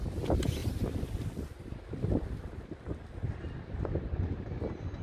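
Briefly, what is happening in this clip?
Wind buffeting the microphone outdoors: an uneven, gusty low rumble that swells and drops from moment to moment.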